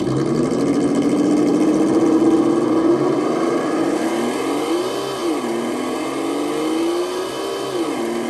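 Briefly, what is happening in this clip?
WonVon engine sound simulator's speaker on an RC crawler playing a simulated engine that revs up and down with the throttle as the truck's wheels spin. It gives one long held rev.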